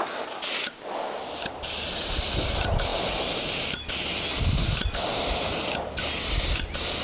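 Compressed-air gravity-feed spray gun spraying paint, a strong hiss in a series of bursts with brief breaks as the trigger is released between passes.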